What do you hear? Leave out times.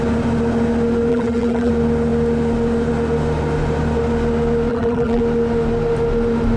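Steady mechanical hum of the BreckConnect gondola in motion.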